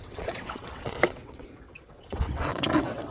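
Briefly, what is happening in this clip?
Live crayfish being released into lake water: an irregular run of small splashes and plops, with water sloshing.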